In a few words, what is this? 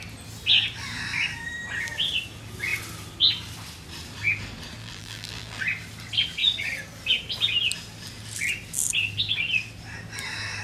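bird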